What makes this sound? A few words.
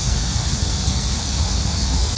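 insects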